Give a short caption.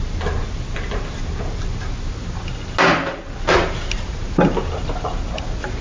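Scattered metal clicks and clanks of a jig being fitted into a transmission case's servo bore and of tools being handled on a metal bench.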